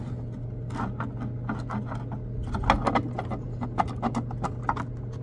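Hard plastic clicking and scraping as a 3D-printed insert tray is worked down into a plastic sluice box. It is a run of small irregular knocks, the loudest about two and a half seconds in, over a low steady hum.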